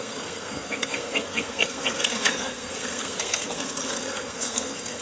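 Swarm of wild honeybees buzzing steadily around their opened nest as the comb is being cut out. About half a second in comes a short run of quick high chirps.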